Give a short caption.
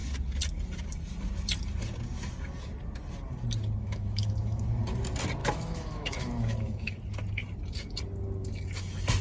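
Close-miked chewing and biting of fast food, with many short wet clicks and crunches, over a low steady hum.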